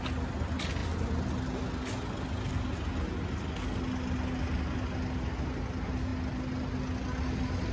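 City street traffic: a steady low rumble of cars on the road, with a constant low hum running under it.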